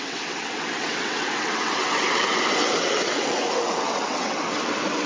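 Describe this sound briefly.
A vehicle passing by.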